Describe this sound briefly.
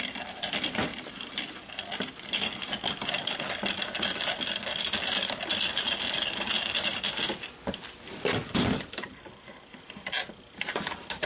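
A screwdriver backs two small Phillips screws out of the bottom of a Viking RG-10A ring amplifier's case. There is a long stretch of steady mechanical turning sound for each screw.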